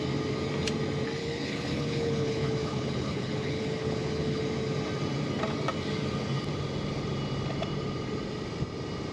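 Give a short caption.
Steady background hum with a few sharp clicks and rattles of wire and plastic being worked under a vehicle's dashboard.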